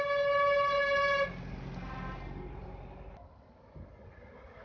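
A truck horn sounds one steady blast that cuts off sharply about one and a half seconds in. Then the low running of truck engines carries on as they drive past.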